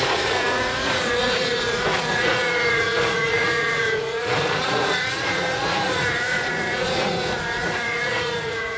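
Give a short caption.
Outrage Velocity 50 nitro RC helicopter's engine and rotor blades running in flight, the engine note wavering up and down continuously as it is thrown through aerobatic manoeuvres.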